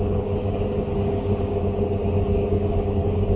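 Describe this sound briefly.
Blower door fan running steadily, drawing air out of the house to hold it under negative pressure during the multi-point airtightness test. It is a constant motor-and-fan hum with a low drone and a steady mid tone above it.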